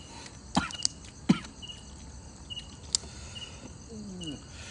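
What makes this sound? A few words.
cricket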